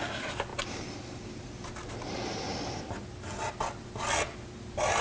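Felt-tip marker drawing lines on cardboard: faint scratchy strokes, a longer one about two seconds in and several short ones after it.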